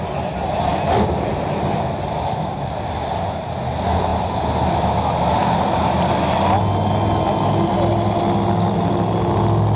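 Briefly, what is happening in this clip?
Monster truck engine running loud as the truck drives the dirt arena floor.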